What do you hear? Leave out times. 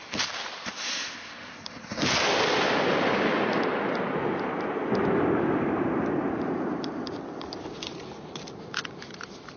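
Crackling pops from a burning firecracker fuse.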